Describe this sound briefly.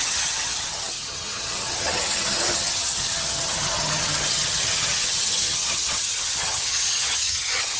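Homemade sandblaster, built from used air-compressor tanks, blasting through its hose nozzle.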